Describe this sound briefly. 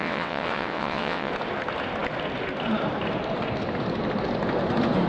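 Audience applauding steadily.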